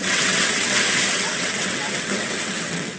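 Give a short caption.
Small rice threshing machine running as bundles of rice stalks are fed into it: a steady, dense rushing noise.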